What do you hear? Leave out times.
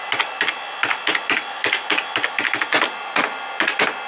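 Typing on a computer keyboard.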